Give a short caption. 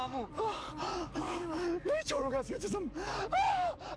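A man gasping loudly and crying out in strained, wordless vocal sounds, acting out a fit of possession.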